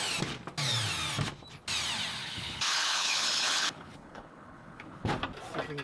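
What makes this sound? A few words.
cordless drill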